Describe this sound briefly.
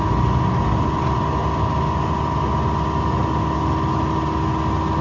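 Mobile concrete batching plant machinery running: a steady motor hum with mechanical rattle.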